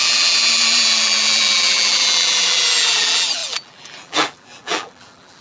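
Power drill with a small twist bit running steadily as it bores a hole through a plastic hood mount; its motor whine sags a little under load, then winds down about three seconds in. Two short bursts about half a second apart follow.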